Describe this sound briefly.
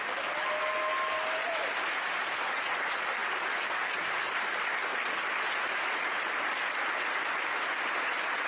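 A large audience applauding steadily.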